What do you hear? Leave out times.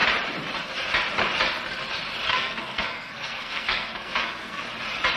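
Mechanical fright toy, its moving parts clattering and rattling with many quick clicks, set off to frighten an infant rhesus macaque.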